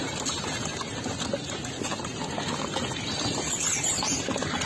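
Buransh (rhododendron) flower juice trickling and splashing through a cotton straining cloth into a tub as the cloth is worked in the liquid, with a brief high-pitched sound about four seconds in.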